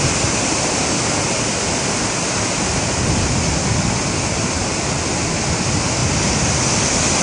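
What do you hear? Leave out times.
Ocean surf washing onto the beach: a steady, continuous rushing hiss with no separate breaks standing out.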